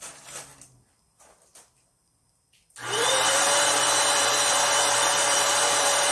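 Electric balloon inflator switching on about three seconds in and running with a steady whine, blowing up a latex balloon; light handling rustles before it.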